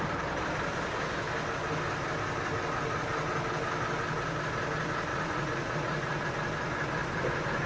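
Fiat 615 N truck engine running steadily while the vehicle moves along, heard from inside its rear passenger compartment.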